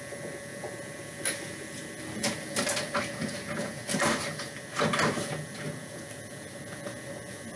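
Scattered knocks and clatters of someone handling things in a small room, the loudest about three and a half seconds in, over a faint steady hum.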